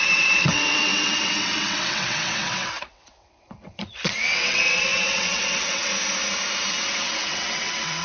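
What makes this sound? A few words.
cordless drill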